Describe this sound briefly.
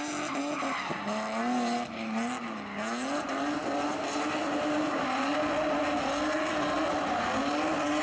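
BMW E46 3 Series drift car's engine held at high revs while sliding sideways, its pitch dipping several times and climbing back, over continuous tyre squeal as the rear tyres spin and smoke.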